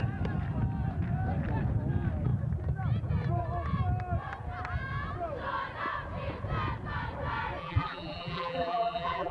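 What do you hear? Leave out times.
Football crowd of spectators and sideline players shouting and cheering, many voices overlapping.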